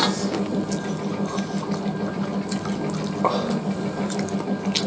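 Eating sounds: fingers mixing rice and curry on steel plates and chewing, with scattered small clicks, over a steady low hum.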